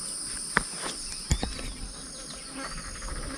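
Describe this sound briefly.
Steady high buzzing of insects, with a few faint ticks.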